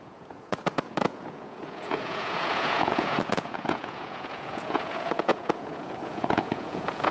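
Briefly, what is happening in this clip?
Aerial fireworks display: a steady run of sharp shell bursts, irregularly spaced, with two longer stretches where they merge into dense crackling.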